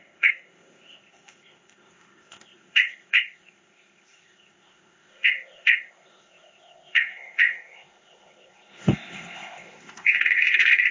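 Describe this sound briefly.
Yellow-vented bulbul (trucukan) calling: short, bubbly chirps in scattered bursts, quick runs of two to four notes and a few longer chattering phrases, given as a female's calls to a male.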